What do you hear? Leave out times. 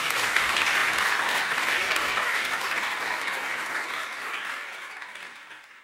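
The last piano notes die away.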